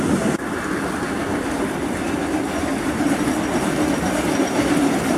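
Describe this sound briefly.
Steam locomotive of an amusement-park passenger train running with a steady rumble.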